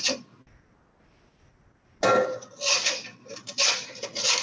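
A radish being drawn across the slicing blade of a metal box grater, a run of quick scraping strokes, about two a second, starting about two seconds in, each one shaving off a thin slice.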